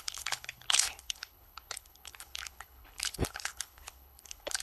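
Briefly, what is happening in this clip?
Foil wrapper of an Upper Deck 2020-21 hockey card pack being torn open and crinkled by hand.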